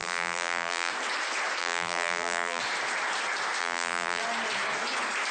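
A large audience applauding: dense, even clapping that holds steady throughout.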